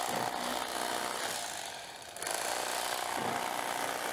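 Electric carving knife running as it cuts through a po' boy sandwich, a steady motor buzz that dips briefly about two seconds in.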